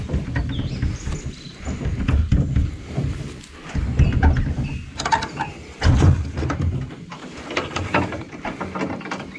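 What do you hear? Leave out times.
Someone climbing and moving about in a wooden hunting stand: irregular knocks and thumps on wood.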